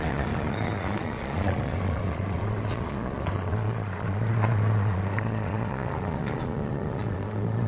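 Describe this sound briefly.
Truck engine running steadily at low speed as the rig tows a fifth-wheel RV and a flatbed dolly trailer over gravel. Scattered sharp clicks of gravel under the tyres sound over the low hum.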